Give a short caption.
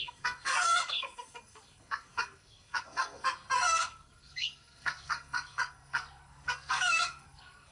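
Domestic chickens clucking in rapid runs that build to loud squawks, over and over.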